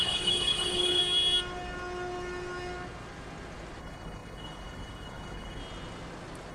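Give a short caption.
Tractor horns sounding in long held blasts, one after another, over the engines of tractors rolling past.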